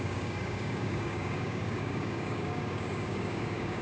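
Commercial HVAC equipment running: a steady, loud mechanical hum of fans and motors, with a constant low drone and a steady higher tone over a rushing noise.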